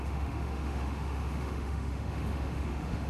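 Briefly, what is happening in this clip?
Niigata NFB6C asphalt paver's engine running steadily under load.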